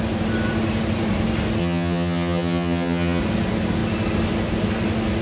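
Steady machine hum, a low even drone with a constant noisy rush behind it, unchanging throughout.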